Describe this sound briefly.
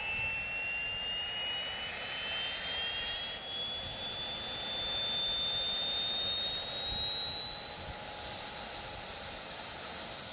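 Jet engine on a dune-buggy jet car running while the car stands still, a loud whine over a rushing exhaust hiss.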